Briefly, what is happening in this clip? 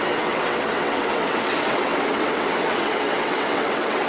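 R68 subway train pulling into an underground station and braking along the platform: a loud, steady rumble of steel wheels on rail, with brief high hisses now and then.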